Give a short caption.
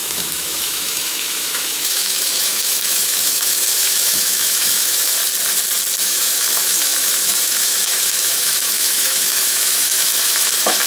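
Diced onion sizzling in oil in a frying pan as it is stirred with a wooden spatula, a steady hiss with a few light clicks.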